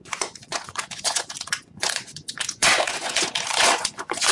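Hockey trading cards being handled, then a card pack's wrapper torn open and crinkled: a run of crackles and rustles, loudest from about three seconds in.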